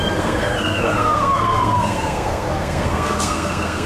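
An emergency vehicle siren wailing, its pitch falling slowly over the first two seconds and rising again from about three seconds in.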